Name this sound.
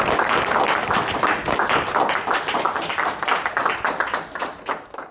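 applause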